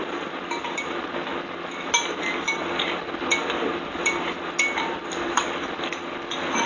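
Spoons clinking and scraping against bowls of soup beans: a dozen or so light, irregular clinks, each with a brief ring.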